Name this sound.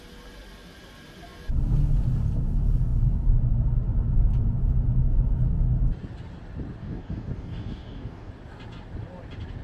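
cable car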